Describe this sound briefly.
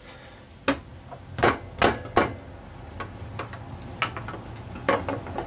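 Irregular sharp metallic clicks and knocks of a hand tool working on a moped's exhaust fitting.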